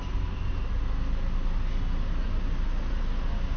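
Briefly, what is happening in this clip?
Steady low rumble of a car heard from inside the cabin.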